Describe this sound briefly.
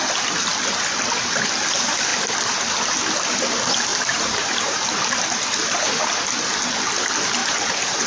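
Shallow mountain stream flowing over rocks: a steady rush of water with small trickles and splashes scattered through it.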